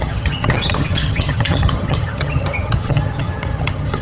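Irregular clicks and knocks of kitchen utensils being handled, the loudest about three seconds in, with birds chirping in the background.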